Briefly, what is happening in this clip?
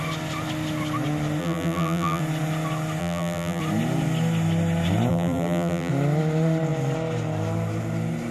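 A Lada saloon's engine revving hard, its pitch rising and falling over and over as the car slides through turns on loose dirt.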